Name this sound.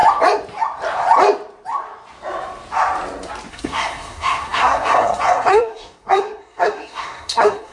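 dog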